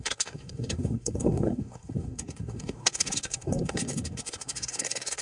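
Metal clicking and knocking from bolts being fastened on a metal UTV skid plate by hand and tool, with a dense run of rapid clicks over the last few seconds. Two dull rubbing noises come about a second in and again about three and a half seconds in.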